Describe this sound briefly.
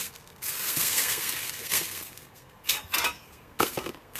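Thin plastic bag crinkling and rustling as hands untie and open it, with scattered light knocks.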